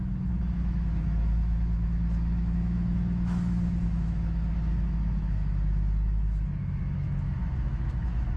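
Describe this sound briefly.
Semi truck's diesel engine running at low road speed, heard from inside the cab.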